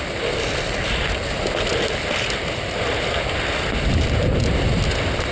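Wind rumbling on a body-worn GoPro's microphone while the wearer walks through grass and brush, with a stronger gust of rumble about three and a half seconds in.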